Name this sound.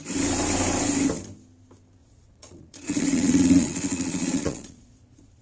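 sewing machine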